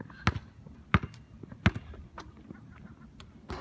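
A ball being struck on an outdoor court: three sharp hits about two-thirds of a second apart, then a couple of fainter taps, with a brief rushing noise near the end.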